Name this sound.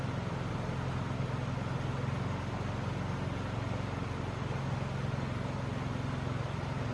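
rain and stream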